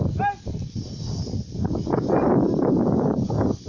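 Cattle and donkeys trampling loose straw while threshing grain, a dense rustling and crunching that grows louder in the second half. A brief high, wavering call is heard about half a second in.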